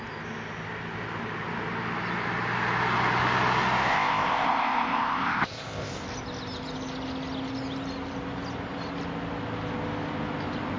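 A Mercedes-Benz sedan driving toward and past, its engine and tyre noise swelling to a peak about five seconds in. It cuts off abruptly and gives way to a Komatsu tracked excavator's diesel engine running steadily with a low hum.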